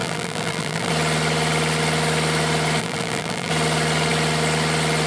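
Kubota V2203 four-cylinder diesel engine running steadily at high speed, its pitch and level unchanging.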